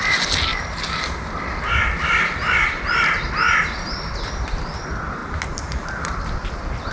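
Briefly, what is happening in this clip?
Outdoor birdsong.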